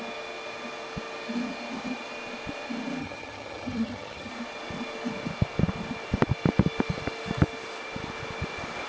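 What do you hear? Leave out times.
Steady whir and hum of computer cooling fans on running mining rigs.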